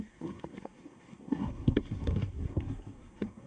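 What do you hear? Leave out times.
Irregular plastic clicks and knocks as hands handle a blend door actuator and its wiring connector, fitting them into place on the heater box.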